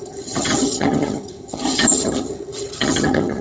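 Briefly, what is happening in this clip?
Cloth wiping around the inside of a large aluminium karahi, rubbing it clean in a series of uneven scraping strokes.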